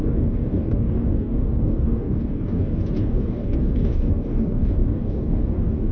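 New York City Q subway train running, heard from inside the car: a steady deep rumble, with a few faint clicks about halfway through.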